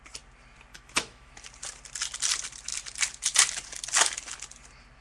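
Hockey card pack wrapper crinkling and tearing as a pack is ripped open, a string of sharp crackles from about a second in until about four seconds in.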